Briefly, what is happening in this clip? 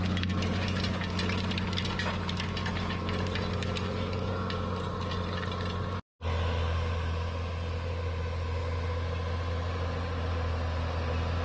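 2009 Valtra T151's 6.6-litre six-cylinder diesel engine running at a steady speed with a deep, even hum.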